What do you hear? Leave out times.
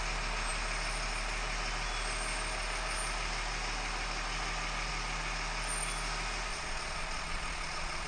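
LMTV military truck's diesel engine running steadily, growing slightly fainter as the truck pulls out through the shop door.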